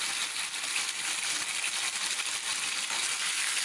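Schezwan sauce sizzling in hot oil in a wok: a steady hiss dotted with small crackles.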